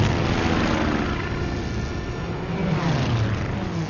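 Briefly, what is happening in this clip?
Piston engines of a formation of WWII propeller warplanes droning past.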